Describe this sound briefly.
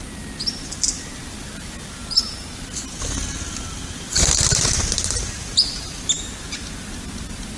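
Small birds chirping, short high calls scattered throughout, with a few louder rushing bursts.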